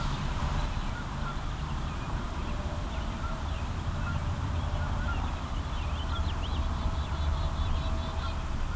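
Steady low wind rumble on a trail camera's microphone, with distant bird calls scattered through it and a brief low thump near the end.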